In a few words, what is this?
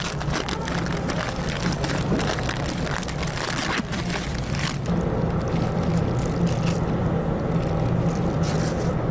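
plastic bag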